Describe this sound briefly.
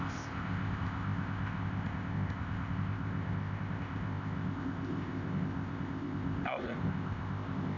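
Outdoor ambience of steady road-traffic hum, with voices talking indistinctly in the background.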